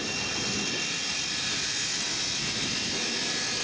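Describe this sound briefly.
Diesel locomotive running steadily as it moves slowly with a rake of flat wagons, with faint high whining tones over the engine noise.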